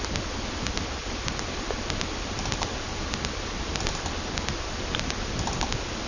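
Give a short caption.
Computer mouse clicking irregularly, single and double clicks, while browsing through folders in a file dialog, over a steady low hum.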